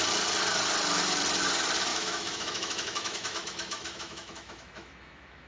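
Spinning prize wheel, its pointer flapper ticking rapidly against the pegs. The ticks slow and spread out as the wheel loses speed and stop about four and a half seconds in when the wheel comes to rest.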